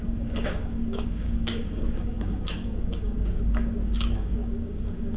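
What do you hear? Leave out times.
Close-up chewing and wet lip-smacking as tandoori chicken is eaten by hand, with irregular sharp mouth clicks. A steady low hum sits underneath.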